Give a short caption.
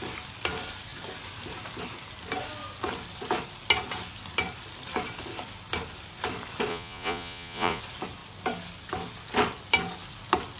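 A wooden spatula stirs soya chunks in thick sauce in a pan, over a steady sizzle of the sauce cooking.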